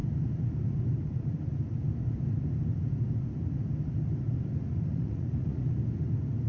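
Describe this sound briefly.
Airliner cabin noise in flight: a steady, low rumble of the engines and airflow heard from inside the cabin.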